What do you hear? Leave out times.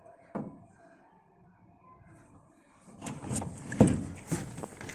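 Handling noise from a hand working close to the microphone.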